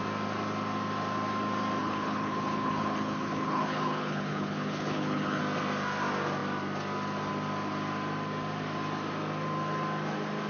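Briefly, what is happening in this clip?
Riding lawn tractor engine running steadily as it tows a loaded hand truck.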